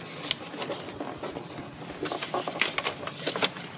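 A hand rummaging inside a leather door map pouch, with papers rustling and irregular light clicks and scrapes.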